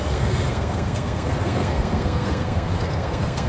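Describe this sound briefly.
Steady low outdoor rumble with no clear pitch.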